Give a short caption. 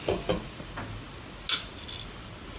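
Kitchen tongs with green silicone tips clicking and tapping lightly against a crepe pan and a bowl as cooked pancake strips are picked up, a few soft taps at a time.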